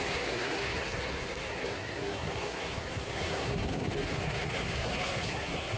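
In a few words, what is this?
sea waves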